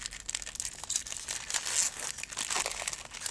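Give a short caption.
Trading-card pack wrappers and packaging being torn open and crinkled by hand.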